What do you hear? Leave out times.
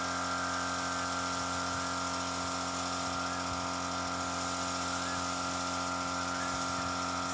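Air compressor running steadily with a constant hum, alongside a hiss of air that thins in its upper part several times.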